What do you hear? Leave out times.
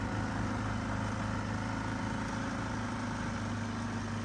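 Off-road vehicle's engine running steadily at low speed.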